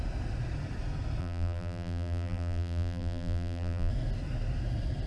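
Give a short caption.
Steady airflow rumble in the cockpit of a Schleicher ASK 23 glider in flight, air rushing over the canopy and fuselage.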